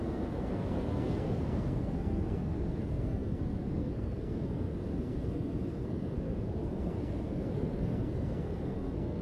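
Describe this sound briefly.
Ocean waves breaking and washing up a shore.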